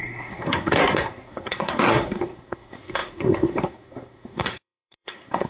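Paper gift bag rustling and crinkling as hands dig into it, in irregular bursts with the two loudest about a second apart. A high steady tone rings on briefly at the start.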